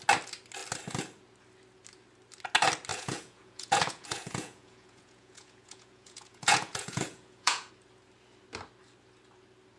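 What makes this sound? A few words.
squeeze bottle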